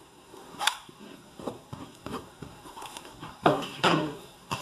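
Handling noises from a fabric-covered milk carton and a padded, fabric-covered cardboard piece being hot-glued together: a run of light clicks and taps. About three and a half seconds in comes a louder rustle as the padded piece is brought to the box.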